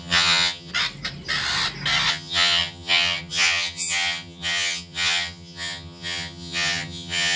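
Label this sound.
parakeet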